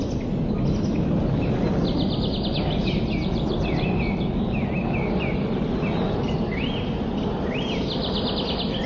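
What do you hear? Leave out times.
Birds chirping.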